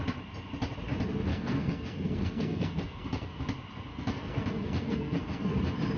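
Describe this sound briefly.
HCMT (High Capacity Metro Train) electric suburban train passing close by: its wheels clatter over the rail joints in a steady repeating rhythm with many sharp clicks, and a steady high whine runs through most of the pass.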